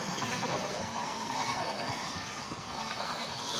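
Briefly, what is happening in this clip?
LHB passenger coaches of an express train passing close by at about 109 km/h.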